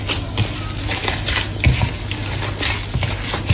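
A gloved hand squishing and kneading a soft mashed potato mixture in a plastic bowl, quiet and irregular, with two dull thumps: one about one and a half seconds in and one near the end.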